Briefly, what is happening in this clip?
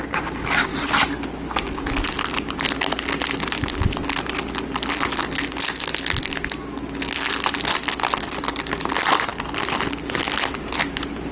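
Plastic shrink-wrap crinkling and tearing as a sealed trading-card box is unwrapped and torn open.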